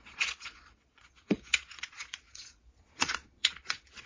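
Clay poker chip rolls and card decks being handled in a hard plastic carry case: scattered clicks and knocks with a light plastic crinkle, the loudest knock about one and a half seconds in.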